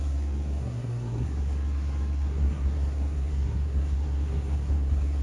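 Low, steady engine rumble of an approaching Alsthom diesel-electric locomotive hauling a passenger train.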